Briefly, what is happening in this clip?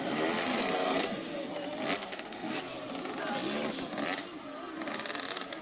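Off-road motorcycle engine revving up and down over and over while the bike is worked over a tyre obstacle, with crowd voices and shouting throughout.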